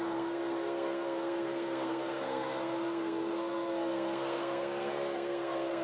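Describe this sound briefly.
Pro stock pulling trucks' V8 engines at full throttle under load.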